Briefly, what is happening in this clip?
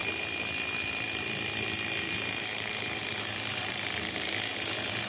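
Cordless impact wrench running continuously on the forcing screw of a ball joint puller, pressing a rust-seized ball joint out of a Subaru steering knuckle.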